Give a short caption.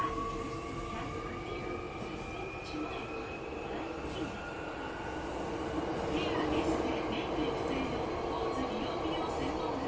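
Hankyu 8300-series electric train heard from inside the car as it pulls away and gathers speed.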